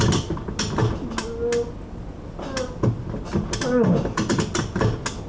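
Hand-cranked winch ratcheting in single sharp clicks about a second apart as it draws bolt cutter handles together under heavy load. The cutter jaws are not biting through the padlock's hardened steel shackle.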